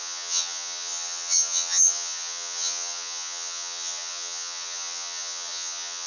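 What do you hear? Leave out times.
Lovebird chick chirping.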